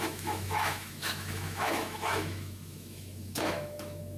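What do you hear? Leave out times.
Wooden spatula scraping and tapping against a frying pan as a cooked paratha is lifted out: a run of light scrapes and knocks.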